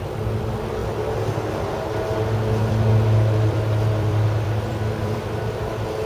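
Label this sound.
wind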